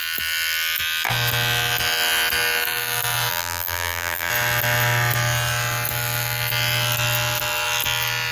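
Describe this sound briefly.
Electric hair clippers buzzing steadily, with frequent sharp clicks over the buzz.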